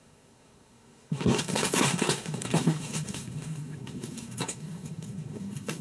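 A turntable stylus set down on a 1973 vinyl single about a second in with a thump, then the crackle and pops of the record's lead-in groove over a low hum.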